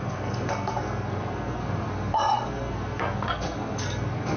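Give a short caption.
Several separate clinks and knocks as a stainless steel bowl, a glass measuring jug and a saucepan are handled and set down on a stone worktop.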